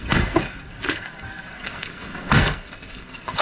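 Machete chopping and splitting an old wooden board: three hard blows with lighter strikes between them, the loudest nearly two and a half seconds in, with the wood cracking and splintering.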